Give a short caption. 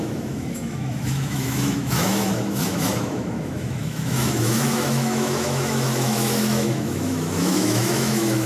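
Monster truck engine revving hard at full throttle, its pitch climbing and dropping again and again as the throttle is worked.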